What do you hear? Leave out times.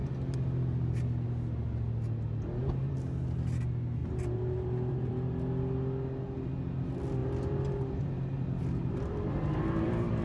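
Alfa Romeo Giulia Quadrifoglio's 2.9-litre twin-turbo V6 heard from inside the cabin under way on track, holding a steady pitch along the straight with a few shifts in pitch.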